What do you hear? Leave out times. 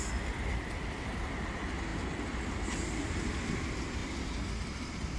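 Tram passing on street track over city traffic.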